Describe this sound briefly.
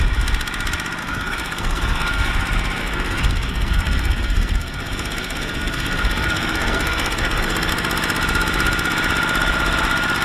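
Kubota walking tractor's single-cylinder diesel engine knocking steadily under load as it pulls a trailer of rice sacks.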